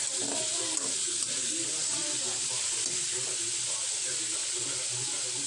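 Onion, carrot and pineapple chunks sizzling in hot oil in a steel wok while a slotted metal spatula stirs them, with a click or two of the spatula against the wok about a second in.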